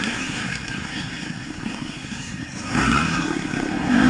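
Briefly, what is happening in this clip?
Motocross bike engine heard from an onboard camera, revving up and down as the bike is ridden around a dirt track.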